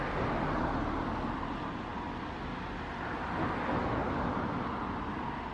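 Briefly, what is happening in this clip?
Urban road traffic.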